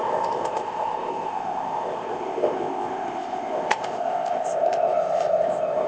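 Hankyu 9300 series electric train's traction motors whining, several tones falling slowly in pitch as the train slows. There are a couple of sharp clicks, about a second in and near four seconds in.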